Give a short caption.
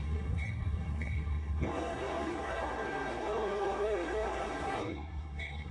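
CSX freight train's GE diesel locomotives passing with a low engine rumble while the lead unit's horn sounds a chord in several long blasts and one short blast.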